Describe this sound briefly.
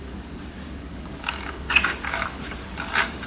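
Detent clicks of the rotary brightness dial on a Neewer RGB660 LED light panel being turned, raising the light's output.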